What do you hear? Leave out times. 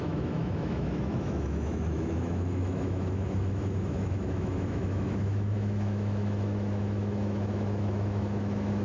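Cabin sound of a DHC-8 Q400's Pratt & Whitney PW150A turboprop and six-blade propeller during the takeoff run: a steady engine and propeller drone.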